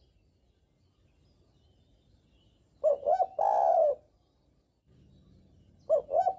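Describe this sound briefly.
Spotted dove cooing.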